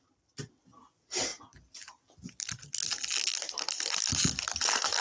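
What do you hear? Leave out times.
Foil trading-card pack wrappers being torn open and crinkled, in two long crackling bouts, with scattered light ticks and taps from handling the packs and cards between them.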